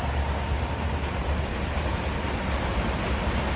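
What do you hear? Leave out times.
WDG4 diesel locomotive's two-stroke EMD engine running as it approaches and passes.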